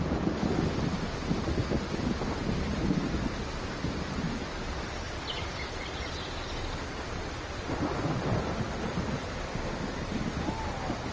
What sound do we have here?
Chuva e natureza
Som da chuva na floresta, trovões e pássaros cantando.
birds, forest, nature